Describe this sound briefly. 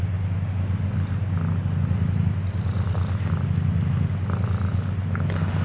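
A cat purring steadily while a kitten nurses at its mother.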